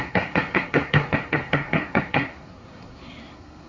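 A fast, even run of about a dozen sharp taps on a hard surface, roughly five a second, lasting about two and a half seconds and easing off at the end.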